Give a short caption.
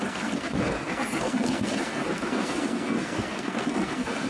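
A husky-drawn dog sled running fast over packed snow: the runners scrape and rumble steadily while the wooden sled frame knocks and rattles now and then.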